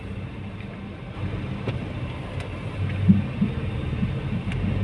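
Car cabin noise while driving: a steady low engine and road rumble inside the car, with a few faint clicks.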